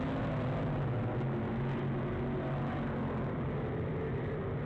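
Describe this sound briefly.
Pro Stock race cars running laps on an oval track. The loud engine noise rises and falls in pitch as the cars go round.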